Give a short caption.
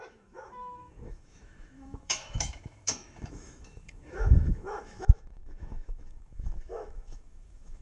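A muzzled farm dog barking several times.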